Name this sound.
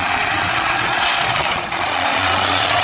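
car engine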